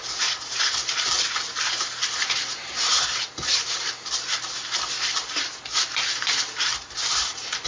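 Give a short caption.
Small wooden spoon stirring and scraping gritty, damp frosting mix around a small plastic bowl, in repeated short strokes.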